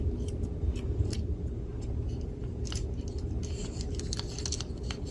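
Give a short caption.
Light plastic clicks and scrapes as an SG90 micro servo is pushed into the slots of a 3D-printed plastic case, over a steady low hum.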